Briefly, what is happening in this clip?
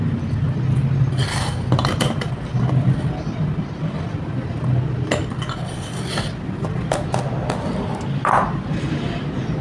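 Plastic LED bulb parts being handled: scattered light clicks and knocks of the diffuser dome and bulb housing.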